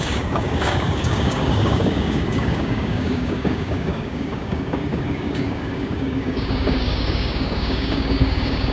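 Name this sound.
truck engine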